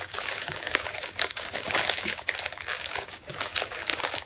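Plastic bags crinkling and crackling continuously as small packets of diamond painting drills are pushed and squeezed into a gallon-size zip-top bag.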